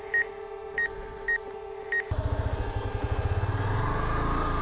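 Drone remote controller beeping about twice a second with its low-battery warning, over a steady hum from the drone hovering nearby. About two seconds in this gives way abruptly to the Yamaha FZS's single-cylinder motorcycle engine running as it rides along, much louder.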